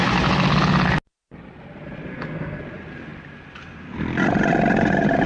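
A loud, low, fast-pulsing call cuts off abruptly about a second in. After a quiet stretch, an alligator gives a loud, deep rumbling growl starting about four seconds in.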